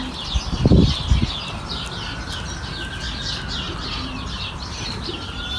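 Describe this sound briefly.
A faint siren wailing, its pitch rising and falling slowly, about four swells in all, over many small birds chirping.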